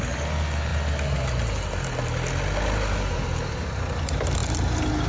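Mahindra Thar SUV's engine running at low revs as it drives slowly over grassy ground, growing louder near the end as it comes close.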